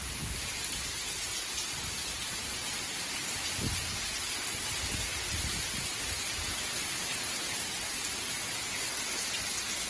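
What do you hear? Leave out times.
Steady heavy rain from a tropical storm, a constant hiss.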